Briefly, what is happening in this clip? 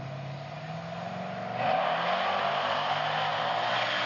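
Drag cars launching off the line at full throttle, engines rising in pitch and dropping back at each gear shift.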